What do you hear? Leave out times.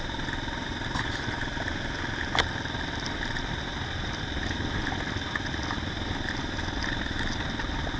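Adventure motorcycle ridden along a dirt forest track: the engine runs steadily under way, mixed with road and gravel noise.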